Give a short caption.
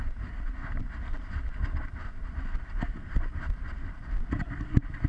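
Continuous low rumble with irregular knocks from a GoPro camera strapped to a moving dog's harness, jostled by the dog's movement.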